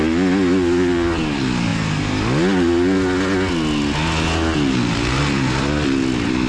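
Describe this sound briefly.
2023 Honda CRF250R's single-cylinder four-stroke engine being ridden hard, revving up and easing off again and again as the throttle is opened and shut.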